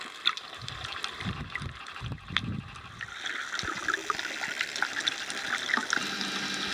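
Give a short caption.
Underwater sound of a pod of wild dolphins: a dense crackle of clicks with a few short whistles, over gurgling water and low whooshes of water movement.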